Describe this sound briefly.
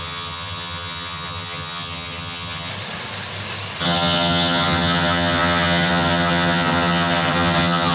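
Kubota DC70 rice combine harvester running as it cuts and threshes rice, a steady diesel engine hum with the rattle of the machinery.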